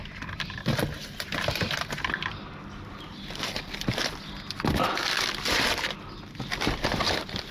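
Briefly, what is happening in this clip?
Packaged products being handled and set down.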